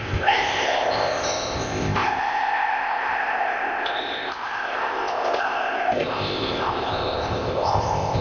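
Live sound of an indoor futsal match in a sports hall: the ball thumping and bouncing on the wooden court amid players' shouts, all echoing in the hall.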